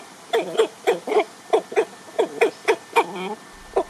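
Dresdner chickens clucking, a run of short calls at about three a second.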